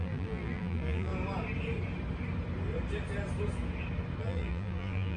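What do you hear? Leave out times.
Otokar Kent C18 articulated city bus heard from inside the rear of the cabin, its engine pulling hard under acceleration with a deep, loud drone and pitch rising and falling through the gears.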